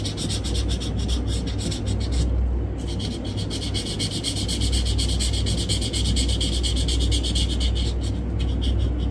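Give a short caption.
Red felt-tip sketch pen scratching rapidly back and forth on paper as it colours in.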